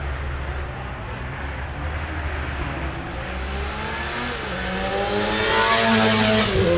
Jacksons Ln, Scarborough, UK - olivers mount road racing ... 2021 ...
bob smith spring cup ... ultra-light weights qualifying ... dpa 4060s to MixPre3 ...
22 May 2021, ~12:00